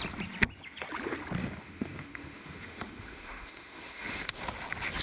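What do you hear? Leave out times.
Water sloshing and handling noises around a river raft, with two sharp clicks.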